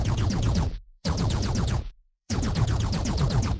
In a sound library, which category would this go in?
Sound effects > Other